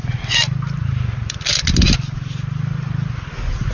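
Handling noises as a caught fish is dealt with by hand: a sharp click a little after the start, then a quick run of clicks and a scrape about two seconds in, over a low steady hum.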